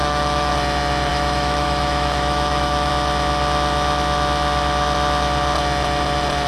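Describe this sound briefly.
Motor and propeller of a flying aircraft running at a steady, unchanging speed: a constant whine with a low buzz beneath it, picked up close by the onboard camera.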